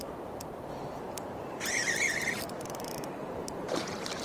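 Spinning reel whirring for under a second about two seconds in, with a hooked fish bending the rod, among scattered light clicks. A single thump near the end, over steady wind and river noise.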